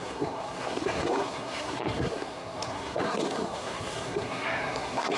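Paddle strokes from a packraft: irregular short splashes and knocks of the paddle in the water and against the inflatable hull.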